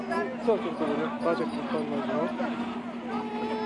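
Several people talking and calling out over one another in a crowd, with a steady low hum underneath.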